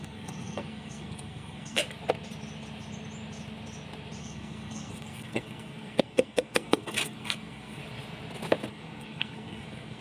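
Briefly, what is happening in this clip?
Hand tools and metal engine parts clicking and tapping in quick bursts of several strokes at a time, over a steady low hum.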